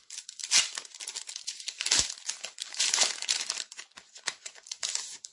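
Foil booster-pack wrapper crinkling as it is opened and handled: a dense run of sharp crackles that thins out near the end.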